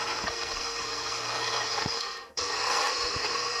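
Drill press running and boring a thin pilot hole for a drawbore peg into a hardwood chair part, a steady motor whine with cutting noise. It drops out for a moment about two seconds in, then resumes.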